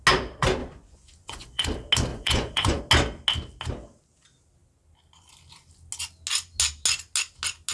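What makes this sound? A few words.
mortar and pestle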